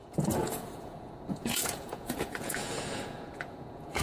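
Light clicks and knocks of red 18650 lithium-ion cells, pulled from a laptop battery pack, being picked up and handled on a workbench: one about half a second in, a quick cluster in the middle, and a faint one near the end.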